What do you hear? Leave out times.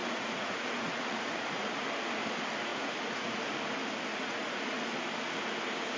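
Heavy rain downpour falling steadily, an even hiss.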